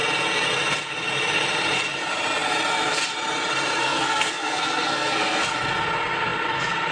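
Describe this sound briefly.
Road line-marking machine running steadily.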